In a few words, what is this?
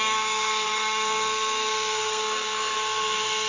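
RC helicopter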